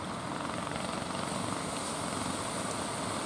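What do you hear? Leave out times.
Steady running of a wooden fishing boat's engine as it heads in to shore, mixed with the wash of breaking surf.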